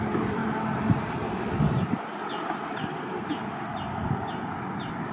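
A songbird repeating short falling whistled notes, about two a second, over a steady outdoor background hiss.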